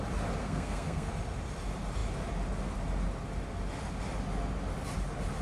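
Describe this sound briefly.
Autorack freight cars rolling past close by: a loud, steady rumble of steel wheels on rail, with a sharp clack from the wheels now and then.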